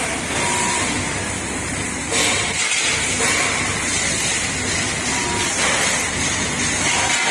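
Steady hiss-like running noise of a CNC press brake and the workshop around it, with no distinct strikes or pauses.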